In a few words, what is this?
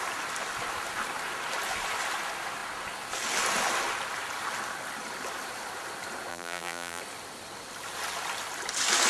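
sea waves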